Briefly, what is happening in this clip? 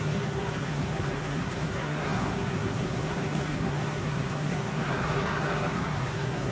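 Truck engine idling steadily.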